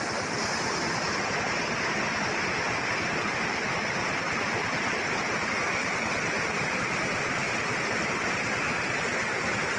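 Steady rushing of a shallow, rocky river, with no breaks or single events.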